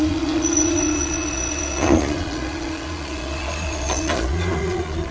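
Leach rear-loader garbage truck's hydraulics running with a steady whine while the packer works the dumped load, with three sharp metal clunks about two seconds apart. The whine rises briefly in pitch about four seconds in, then settles back.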